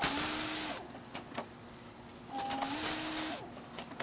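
BMW M5 headlight washer firing twice: each time the pop-out nozzle sprays the lens for about a second with a hissing jet over a steady pump whine. There are a couple of sharp clicks between and after the sprays.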